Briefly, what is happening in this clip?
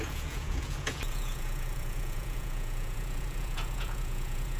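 Heavy diesel engine running with a low, steady rumble.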